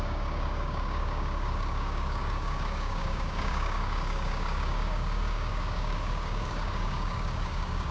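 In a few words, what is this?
truck engine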